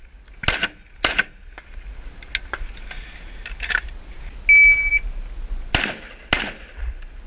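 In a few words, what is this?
rifle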